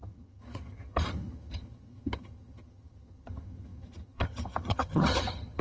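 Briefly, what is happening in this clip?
Scattered taps, clicks and knocks of handling on a workbench while a circuit board is cleaned with a cotton swab.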